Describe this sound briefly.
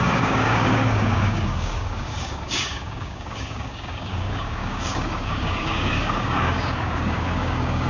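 Heavy diesel engines of a dump truck and bulldozer running, rising and falling in revs, with several short air-brake hisses.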